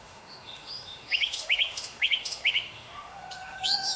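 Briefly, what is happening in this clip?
Songbirds chirping and singing.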